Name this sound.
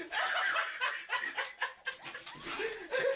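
laughter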